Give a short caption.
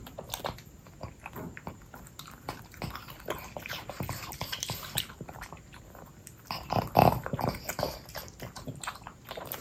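Pug chewing and biting small pieces of fresh fruit: a string of quiet, sharp chewing clicks.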